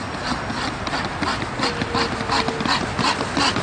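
Running footsteps of two men bounding up stone stairs: a quick, even patter of shoe strikes on the steps, growing louder as they come closer.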